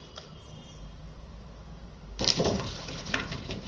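Cardboard box crackling and scraping as a cat pushes into it, a sudden burst of crinkling about two and a half seconds in with a sharper snap just under a second later.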